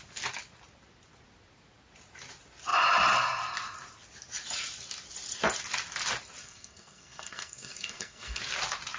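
A woman weeping quietly: sniffles and shaky breaths, the loudest about two and a half seconds in, with soft paper rustling.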